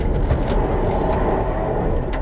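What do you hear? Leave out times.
Car driving, heard from inside the cabin through a dashcam: a steady low rumble of engine and tyres on the road.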